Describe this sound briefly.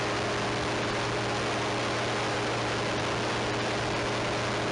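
A small aircraft's engine and propeller running at a steady speed in flight, over a constant rush of noise.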